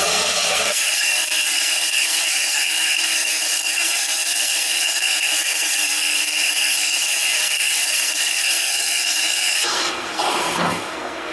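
Anycubic FDM 3D printer running mid-print: a steady mechanical whir made of several held tones, louder and deeper for about the first second. Shortly before the end comes one brief loud noise.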